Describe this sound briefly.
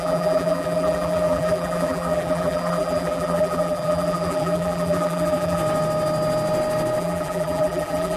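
Helicopter heard from inside the cockpit as it lifts off and climbs away: a steady high whine over constant rotor and engine noise, loud and unchanging.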